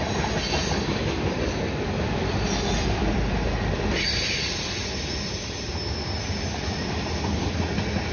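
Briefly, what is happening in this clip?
Freight cars of a mixed freight train rolling past: a steady rumble of steel wheels on rail, with clicking over rail joints and a thin, high wheel squeal.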